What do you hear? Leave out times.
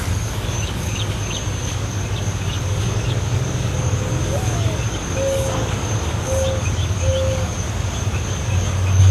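Crickets trilling steadily on one high, pulsing note over a low hum, with scattered short calls now and then.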